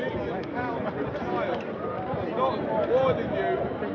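Indistinct voices of several people talking in the background: crowd chatter.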